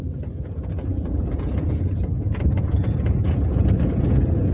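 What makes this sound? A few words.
car traffic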